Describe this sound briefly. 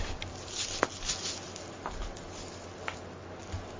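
Rustling, scattered clicks and light pattering of a cat at play with a string teaser toy.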